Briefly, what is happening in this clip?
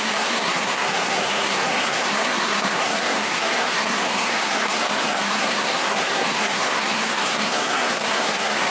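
Rushing water of a fast-flowing river tumbling over rocks.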